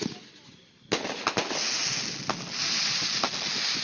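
Aerial fireworks: a sharp bang at the start and another about a second in, then a steady crackling hiss with scattered pops as the stars burn out.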